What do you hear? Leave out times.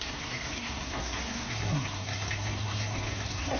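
Salmon pieces coated in fish sauce and tapioca starch sizzling steadily in a pan of frying oil over low heat, with small scattered crackles.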